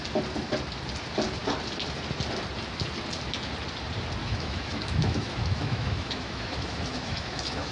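Moderate rain falling steadily, with many close drops ticking on nearby surfaces, and a low rumble of distant thunder about halfway through.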